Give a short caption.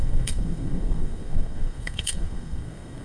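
Revolver being handled between shots: about ten sharp, small metallic clicks at irregular intervals as its cylinder and mechanism are worked.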